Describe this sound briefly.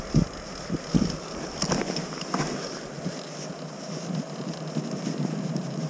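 Wind buffeting the microphone.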